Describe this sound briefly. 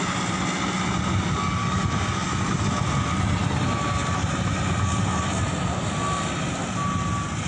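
Diesel engines of heavy earthmoving machinery running steadily while trimming coal in a ship's hold.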